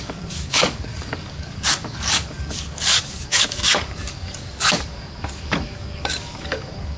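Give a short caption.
Cleaver chopping into the soft white husk of a young coconut on a wooden chopping stump, in irregular runs of sharp strokes with short pauses between them.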